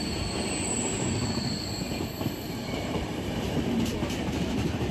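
Two passenger trains, the Intercity Express and the Saurashtra Mail, passing each other at speed on adjacent tracks, heard from an open coach door. A loud, steady rush of wheels on rails carries a thin high wheel whine, with a few sharp rail clicks about four seconds in.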